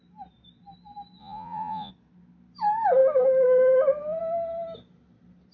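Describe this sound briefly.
Dog whining.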